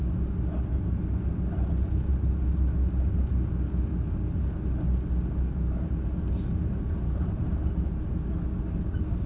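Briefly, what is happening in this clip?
Mitsubishi Fuso Aero Midi (PA-MK27FH) city bus under way, heard from inside the passenger cabin: a steady diesel engine and road rumble, with a few faint clicks.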